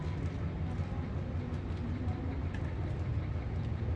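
A steady low hum with a few light clicks of plastic toys being picked up and dropped into a plastic basket.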